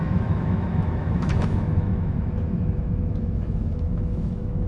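Deep, steady mechanical rumble of a sci-fi starship hangar, like heavy engines and machinery running. A short metallic clank comes about one and a half seconds in, and a faint steady hum joins it about halfway through.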